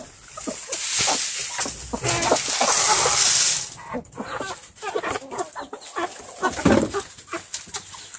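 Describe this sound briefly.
A flock of young chickens clucking softly while they peck and scratch through loose wood chips, with many small ticks and rustles from the chips.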